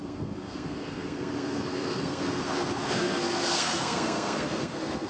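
High-speed train passing on the elevated concrete viaduct overhead: a rushing noise with a steady hum that builds, is loudest about three and a half seconds in, then fades.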